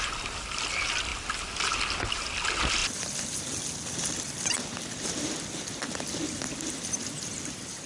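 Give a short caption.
Water lapping and trickling against a stand-up paddleboard as it is paddled, with small ticks and drips.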